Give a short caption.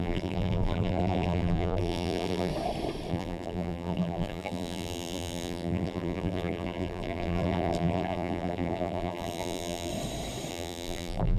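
Scuba diver breathing through a regulator, heard through an underwater camera housing: hissing inhalations several times, with low bubbling and rumbling of exhaled air between them.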